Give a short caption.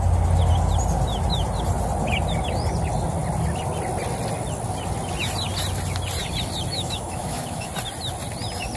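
Young chicks, about three to four weeks old, peeping: many short, high, falling peeps.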